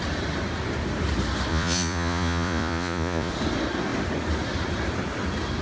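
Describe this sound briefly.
Freight train of tank cars rolling past close by, a steady noise of steel wheels on rail.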